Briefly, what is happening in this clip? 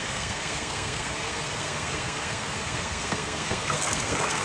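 A kayak drifting on a calm river, with a steady rush of wind on the microphone.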